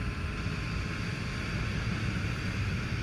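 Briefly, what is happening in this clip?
Motorcycle cruising on the road: the engine runs at a steady speed.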